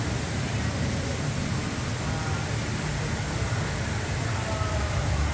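Steady rush of a tall indoor waterfall pouring down a planted wall, an even roar heaviest in the low end.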